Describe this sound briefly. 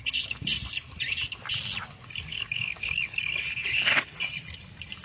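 A dog eating rice from a plastic plate, chewing with small clicks and smacks, while birds chirp and call throughout.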